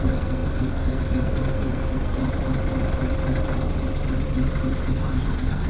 Yingge Station, New Taipei City - The front of the train
The front of the train
Binaural recordings
Sony PCM D50 + Soundman OKM II
20 June 2012, ~08:00